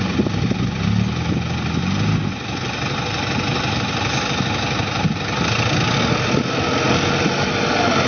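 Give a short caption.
A loaded dump truck's engine running at low revs.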